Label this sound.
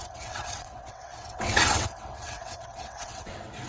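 stirring beans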